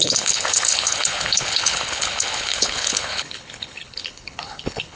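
Batter-coated green chillies (mirchi bhajia) deep-frying in hot oil in a wok, with a busy sizzle and crackle. About three and a half seconds in the sizzle drops away suddenly, leaving only faint crackles.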